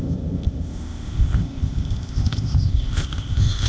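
Wind rumbling on the microphone, a low, unsteady noise, with a few faint bird chirps near the end.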